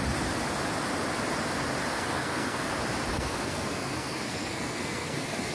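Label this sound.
waterfall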